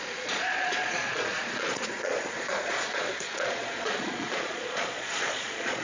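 Farmyard ambience: brief, scattered animal calls and irregular clicks and taps over a faint steady hiss.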